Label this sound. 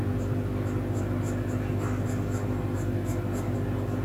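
pencil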